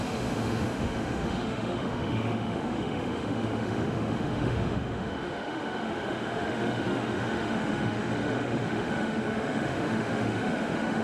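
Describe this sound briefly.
JR East E233 series electric commuter train pulling out of the station, with its motor whine rising in pitch as it gathers speed over steady wheel and rail noise.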